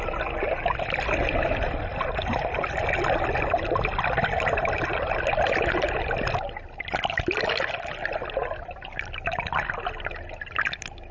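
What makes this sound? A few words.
water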